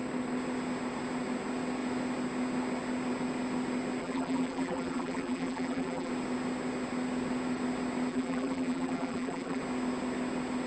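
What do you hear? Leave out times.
Steady mechanical hum and whir with a strong low tone, unchanging throughout.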